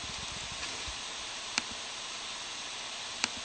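Computer keyboard keys clicking a few separate times, the clearest just past one and a half seconds in and near the end, over a steady low hiss.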